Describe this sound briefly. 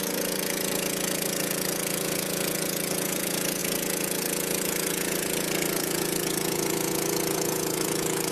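Small engine on a building site running steadily at constant speed, a continuous machine hum that does not stop or change speed.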